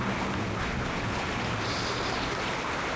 The first spring storm. The sound of rain, birds singing, thunder. April 2020.